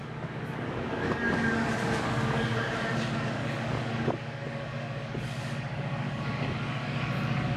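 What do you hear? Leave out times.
GO Transit bilevel coaches rolling out of a station, their wheels clicking over rail joints in a regular clatter.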